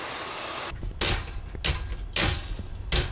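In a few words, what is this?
vacuum cleaner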